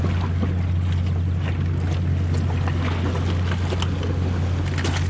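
A steady low mechanical hum that holds unchanged throughout, with scattered light ticks and clicks over it.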